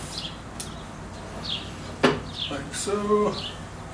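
A few sharp metal clicks and a knock as the miter chop saw's clamp bar is handled and dropped into its slot at the front of the saw base, the loudest knock a little past two seconds in. A bird chirps several times between, each call a short falling note.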